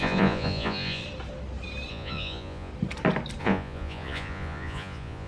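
Water sloshing and splashing in a plastic bucket as a hand swishes a paint-covered smartphone around to rinse it, with a few sharper splashes about half a second, three and three and a half seconds in.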